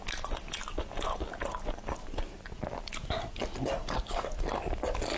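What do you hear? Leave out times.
Close-miked chewing and crunching of raw spicy marinated shrimp: a steady stream of wet mouth clicks and crunches.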